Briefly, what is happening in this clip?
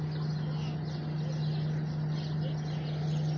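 Steady low drone of boat engines, unchanging in pitch, with birds chirping faintly over it.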